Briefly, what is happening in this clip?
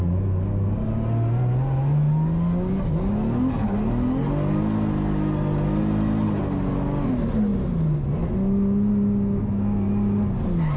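Toyota 86 drift car's engine heard from inside the cabin, under hard throttle. It climbs steadily through the revs, holds high with a few drops.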